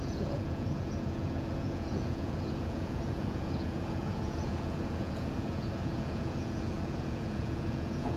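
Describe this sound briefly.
Steady low rumble of outdoor background noise with a constant hum, and faint short high chirps scattered through it.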